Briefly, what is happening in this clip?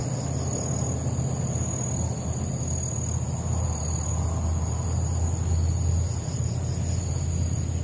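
Insects chirring steadily at a high pitch over a continuous low rumble.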